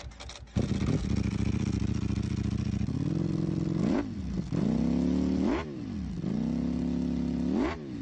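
Ducati Panigale V4 sport bike's V4 engine firing up about half a second in and idling, then revved several times in the second half, each blip a quick rise and fall in pitch.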